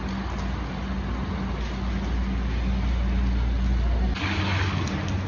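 A steady low rumble, then about four and a half seconds in it gives way to a hissing splash as water is poured from a bucket into a giant cast-iron kazan of steaming pilaf base.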